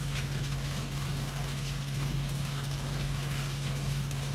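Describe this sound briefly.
Car driving on a wet road in rain.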